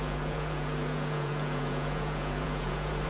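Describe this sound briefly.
Steady electrical mains hum with a light hiss, a constant low drone that does not change.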